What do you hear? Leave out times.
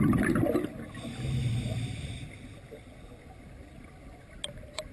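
Scuba diver breathing underwater.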